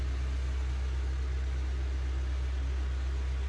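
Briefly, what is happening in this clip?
Diesel engine of an Ajax ARGO 4000 self-loading concrete mixer idling steadily.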